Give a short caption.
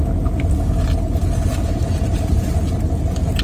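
Steady low hum of a car idling, heard from inside the cabin, with a few faint crinkles and clicks as a paper-wrapped sandwich is handled and eaten.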